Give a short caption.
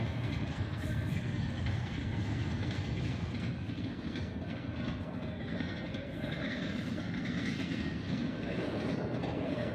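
Double-stack container train's well cars rolling steadily past, a continuous rumble and rattle of steel wheels on the rails.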